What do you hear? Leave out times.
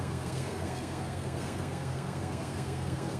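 Land Rover Defender's diesel engine droning steadily, heard from inside the cabin while driving off-road.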